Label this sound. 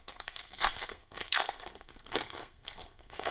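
card pack wrapper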